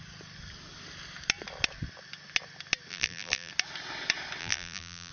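About a dozen sharp, irregular clicks and crackles from a handheld butane torch held to a pile of dry twigs, starting about one and a half seconds in, over a faint low hum.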